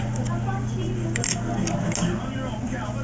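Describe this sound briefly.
A small dog's teeth clicking and knocking on a stiff yellow toy stick as she grabs at it: scattered light clicks.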